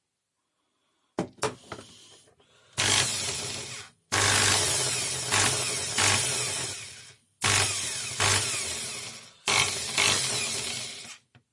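Brushed motor of a Proton corded drill-driver running with its housing open. It is switched on in four short runs from about two and a half seconds in, each cutting in sharply and dying away, with a few sharp knocks inside the runs. The armature's bearing is loose, its outer race turning in a broken seat, which is the cause of the tool's rattle.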